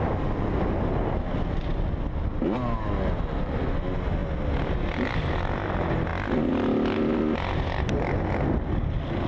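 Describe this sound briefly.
Dirt bike engine accelerating and shifting, its pitch rising in repeated climbs that drop off at each gear change, under heavy wind buffeting on a helmet-mounted camera.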